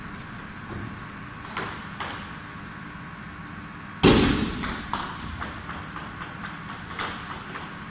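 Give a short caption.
Table tennis rallies: the ball clicks in quick runs off rackets and table, with pauses between points.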